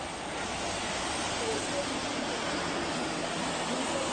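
Jet engines of a Boeing 737 airliner running as it rolls slowly on the ground: a steady broad rumble and hiss, building a little.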